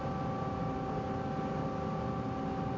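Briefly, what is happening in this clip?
Steady drone of a car ferry's engines and machinery.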